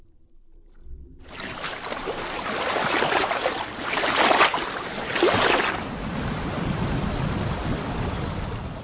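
A low rumble, then a loud rushing wash of noise coming in about a second in. It swells to its loudest around the middle, settles to a steadier rush, and falls away near the end.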